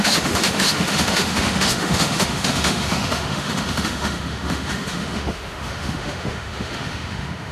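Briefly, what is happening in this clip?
Passenger coaches rolling past at speed, their wheels clattering over rail joints in a rapid run of clicks that fades as the train draws away.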